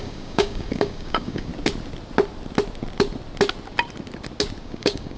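Dry grass tinder fire crackling, with sharp snaps coming about twice a second.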